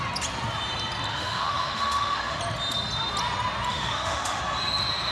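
Indoor volleyball rally in a large gym: the ball being struck and sneakers squeaking on the hardwood floor, over a steady hubbub of voices.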